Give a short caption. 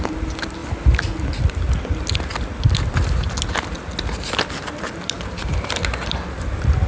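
Close-miked crunching and chewing of a hard black chalky substance.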